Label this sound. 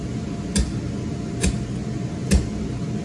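hammer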